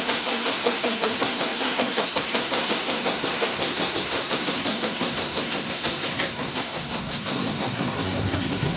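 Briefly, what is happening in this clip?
A steam locomotive working a train past at close range, its exhaust chuffing in a steady rhythm.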